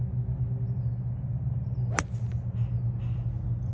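A golf iron striking the ball off the fairway turf: one sharp crack about two seconds in, over a steady low hum.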